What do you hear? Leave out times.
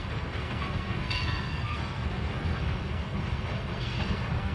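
Railroad cars of a passing train rolling by: a steady rumble of wheels on track, with brief wheel squeals now and then.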